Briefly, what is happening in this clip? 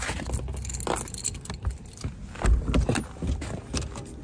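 Jangling with a run of clicks and knocks.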